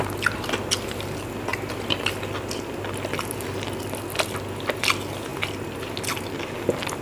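Eating sounds from a meal of mutton biryani eaten by hand: chewing with many short, scattered wet clicks, and fingers working the rice on the plate.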